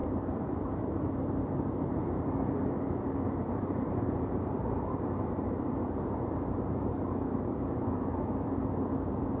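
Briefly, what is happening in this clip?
Downtown city ambience: a steady, even wash of distant traffic noise with a constant low hum running underneath, no single event standing out.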